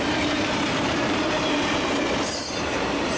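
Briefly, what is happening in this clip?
Florida East Coast Railway freight train's double-stack container and trailer flatcars rolling past at track speed: a loud, steady rumble and rattle of steel wheels on rail with a steady hum and a faint high wheel squeal.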